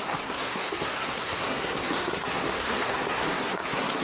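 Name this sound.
rain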